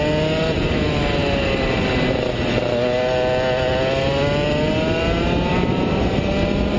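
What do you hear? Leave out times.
Rotax Max 125 cc two-stroke kart engine at racing speed.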